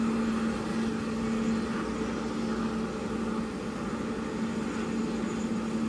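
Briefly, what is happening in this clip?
Steady jet aircraft noise on an airport apron.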